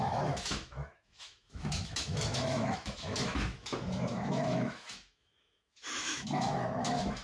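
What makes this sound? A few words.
dog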